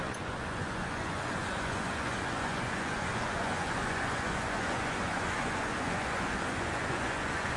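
Swollen, muddy river in spate rushing over rocks: a steady, loud rush of water.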